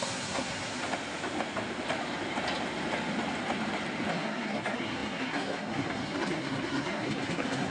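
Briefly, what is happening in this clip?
BR Britannia class 4-6-2 steam locomotive No. 70013 passing with a goods train.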